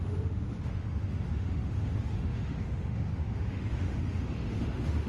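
Double-stack container train's well cars rolling past, a steady low rumble of steel wheels on rail.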